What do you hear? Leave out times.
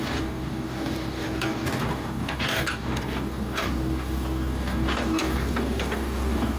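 Komatsu PC78US excavator's diesel engine running steadily under hydraulic load while the bucket digs a trench in clay soil, with scattered knocks of the bucket and steel.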